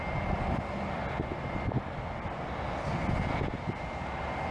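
Caterpillar D6T crawler dozer working under load, its diesel engine running steadily while it pushes heavy clay, with irregular clanks from the steel tracks.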